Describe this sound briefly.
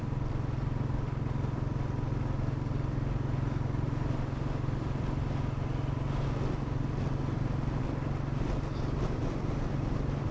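Royal Enfield Meteor's single-cylinder engine running steadily at cruising speed, heard through a helmet-mounted microphone with wind rushing over it.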